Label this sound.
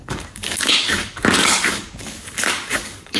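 slime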